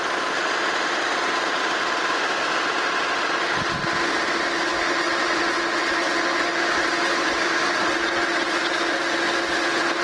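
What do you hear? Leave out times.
Monarch Model K metal lathe running steadily, its gear train humming, while the cutting tool takes a roughing cut along the spinning arbor shaft to bring its diameter down.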